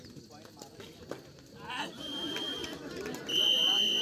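Referee's whistle blown twice over crowd chatter and shouts: a short blast about two seconds in, then a longer, louder blast near the end.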